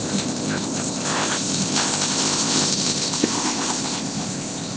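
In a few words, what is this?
ambient hiss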